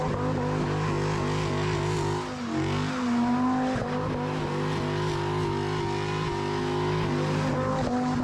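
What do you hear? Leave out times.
Dodge Viper's V10 engine held at high revs while the rear tyres spin and squeal in smoky donuts.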